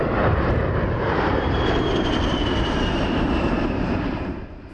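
A-10C Thunderbolt II's twin turbofan engines on a flyby: a steady jet roar with a high whine that slowly falls in pitch, dying away near the end.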